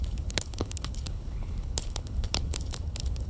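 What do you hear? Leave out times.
Crackling fire: many irregular small pops and snaps over a low, steady rumble.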